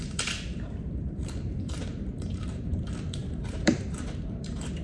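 Chicharon (fried pork rinds) being crunched and chewed close to the microphone, a run of crisp crackles with a sharper crack about four seconds in.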